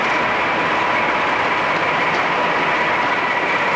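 BR Class 14 diesel-hydraulic locomotive D9551, with its Paxman V6 diesel engine, running slowly past at close range while running round its train. The sound is steady, with a thin steady whine over it.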